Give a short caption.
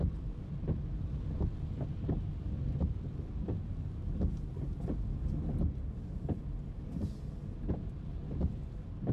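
Heavy rain heard from inside a car's cabin.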